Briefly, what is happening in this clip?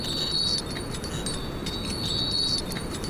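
Two close, high-pitched ringing tones that come and go repeatedly, with scattered faint clicks, over a steady low rumbling hiss.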